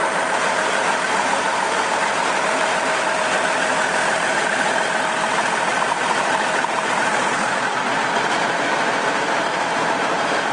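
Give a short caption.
Deutz BF6M1015 V6 diesel engine being spun by a run-in test stand without firing, for its preliminary break-in: a loud, steady, fast mechanical clatter with a few steady whining tones over it.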